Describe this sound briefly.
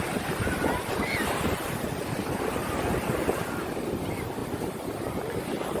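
Ocean surf breaking and washing up a sandy beach: a steady rushing noise.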